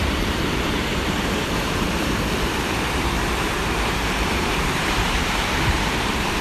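Fast river water rushing steadily over shallow rapids, with some low wind rumble on the microphone.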